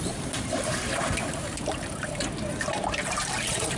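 Loose bait flung by hand onto a fishing pond, landing as a scatter of small splashes and drops on the water surface, with irregular little ticks of water throughout.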